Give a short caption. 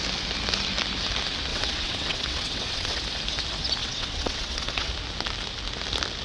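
Steady rain falling, with a dense patter of many small drop taps close to the microphone over a low rumble.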